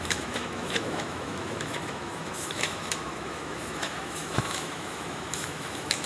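Sheets of a stack of printed paper being leafed through by hand: scattered crisp rustles and clicks, with one duller thump about halfway through, over a steady background hum.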